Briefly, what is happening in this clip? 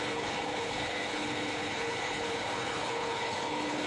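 Matterson electric lifting jacks running together as they raise a steam locomotive's frames.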